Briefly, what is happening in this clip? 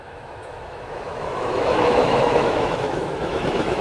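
N-scale model train, a Minitrix class 120 electric locomotive hauling measurement coaches, running along the layout's track past the microphone.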